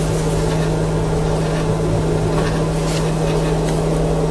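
Steady low electrical hum with a faint hiss, unchanging throughout, with no distinct clicks or knocks.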